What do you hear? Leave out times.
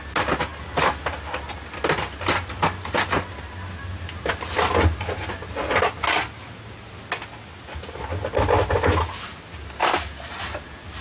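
Plastic cassette tape cases clicking and clattering against each other in quick irregular handfuls as they are taken from a cardboard box and slid onto shelves.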